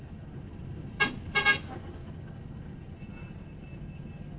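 A vehicle horn honks twice in quick succession, the second toot a little longer, over a steady rumble of road traffic.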